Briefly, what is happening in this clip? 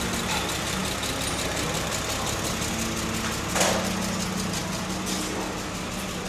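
2005 Porsche 911 Carrera 4S's 3.6-litre flat-six engine running at a steady idle, heard close at the open engine bay.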